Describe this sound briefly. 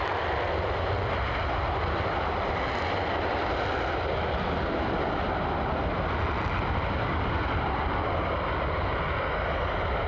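An F-15 jet taking off on afterburner, a loud, steady jet noise that holds throughout.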